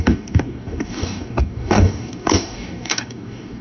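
Hard plastic clicking and knocking as a plastic toy-track bucket's lid is worked loose. There is a quick run of small clicks, then two louder knocks about one and a half and two and a half seconds in, and a few more clicks after.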